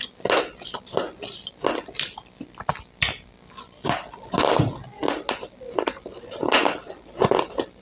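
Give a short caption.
A person chewing baked clay crumbles and clay powder.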